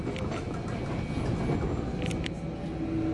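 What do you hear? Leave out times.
Sotetsu 8000 series electric train running, heard from inside the car: a steady rumble of wheels on rail with sharp clicks over rail joints.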